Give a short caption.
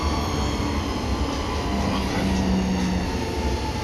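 Seibu 6000 series electric train running, heard on board with a steady rumble and the held tones of its Hitachi GTO-VVVF inverter drive.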